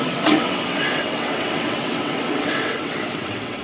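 One sharp click or knock about half a second in, as the rubber power roller and parts of an IBM C model electric typewriter are handled, over a steady low background noise.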